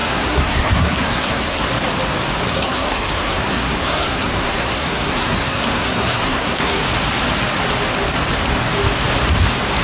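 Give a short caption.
Steady rain from a hurricane falling on trees, plants and the ground, as an even hiss.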